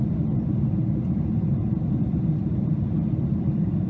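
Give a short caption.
Steady low drone of an airliner cabin at cruise: engine and airflow noise heard through the fuselage, unchanging throughout.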